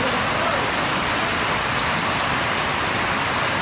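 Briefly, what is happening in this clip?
A steady hiss of background noise.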